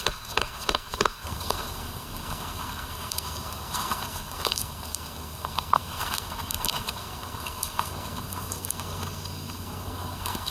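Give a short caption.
Mora Companion knife cutting into a wooden stick.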